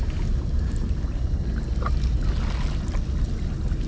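Wind rumbling steadily on the microphone, with sea water lapping at the hull of a plastic sit-on-top kayak riding at anchor in a chop.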